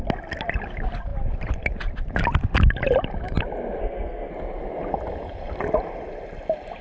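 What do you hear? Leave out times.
Shallow seawater sloshing and gurgling around an underwater camera held just below the surface.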